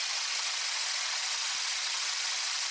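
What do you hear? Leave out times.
A 3D-printed nutating-disk (wobbling-disk) air engine runs fast on compressed air and spins a propeller, making a steady high-pitched whir.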